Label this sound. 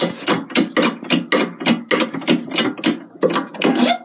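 hydraulic press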